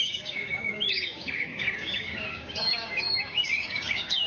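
Oriental magpie-robin singing: a rapid, unbroken stream of varied whistles, chirps and harsh squawking notes, the phrases crowding and overlapping one another.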